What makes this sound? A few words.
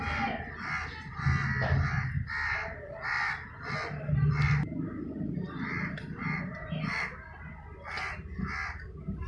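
crow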